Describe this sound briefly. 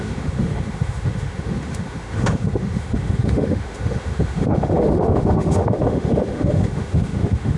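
Sounds aboard a sailing yacht under way: a steady low rumble, with scattered sharp clicks and knocks from deck hardware as the crew works the lines.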